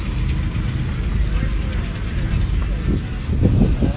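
Massey Ferguson 135's three-cylinder diesel engine idling with a steady low rumble, with people's voices nearby near the end.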